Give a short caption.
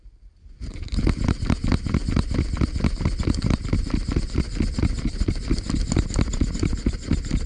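Stanley hacksaw cutting through an aluminium round bar with fast back-and-forth strokes. The sawing comes in two long loud spells.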